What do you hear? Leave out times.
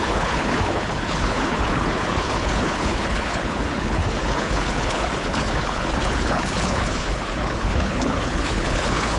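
Choppy sea washing against a concrete waterfront, with wind rumbling on the microphone; steady.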